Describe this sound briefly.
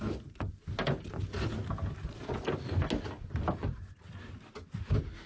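Irregular knocks and thumps with rustling from someone moving about a small aluminium boat and handling its mooring rope.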